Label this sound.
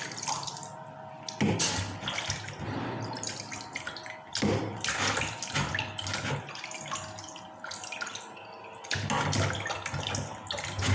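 kitchen sink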